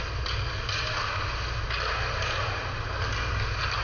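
Ice hockey game: skate blades scraping the ice in short hisses, about seven in four seconds, over a steady low hum.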